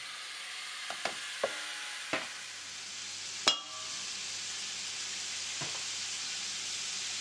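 Cut sausages tipped into a hot pot with a little water: a few knocks as they drop in, one sharp knock about three and a half seconds in, then steady sizzling that grows slowly louder.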